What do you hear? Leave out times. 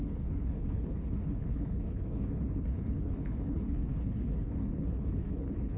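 Steady cabin noise of an Airbus A320 on approach: engine and airflow rumble heard from inside the cabin.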